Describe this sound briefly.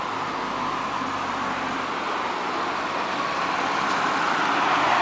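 Road traffic.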